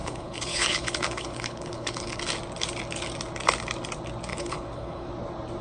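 Foil wrapper of a Topps Chrome baseball card pack crinkling in irregular crackles as it is torn open and the cards are pulled out, loudest about half a second in, with one sharp snap about three and a half seconds in. A steady low hum runs underneath.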